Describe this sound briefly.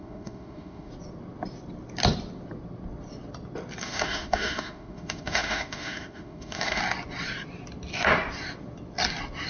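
Chef's knife slicing a red bell pepper into strips on a wooden cutting board: crisp cuts through the pepper flesh.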